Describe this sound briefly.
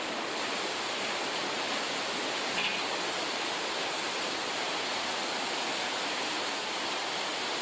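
Loud, steady rush of churning water from the S.S. Badger's propeller wash as the carferry pulls away from the dock.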